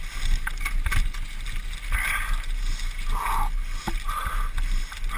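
Wind buffeting an action-camera microphone over the rumble and rattle of riding fast along a rough dirt trail, with several short higher-pitched noises breaking through.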